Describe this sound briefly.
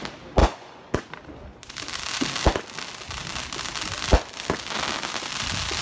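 Brothers High Faultin' 500-gram firework cake firing: a run of sharp shots and bursting breaks.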